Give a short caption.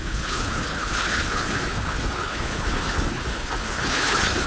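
Baltic Sea waves washing onto a sandy beach, a steady surf, with wind rumbling on the microphone.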